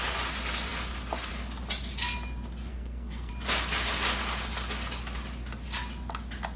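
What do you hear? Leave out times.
Pet canary bathing in a shallow water dish, splashing and fluttering its wings in several rough spells of splashing and rustling.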